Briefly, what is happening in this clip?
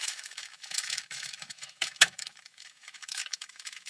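Paper rustling and crinkling as hands rummage through the contents of a car's glove compartment, with two sharp clicks.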